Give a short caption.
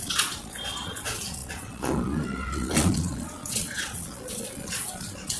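Fingers squishing and mixing curry-soaked rice on a plate by hand.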